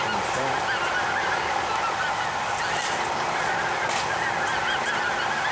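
A flock of geese honking, faint, with many short calls overlapping one another.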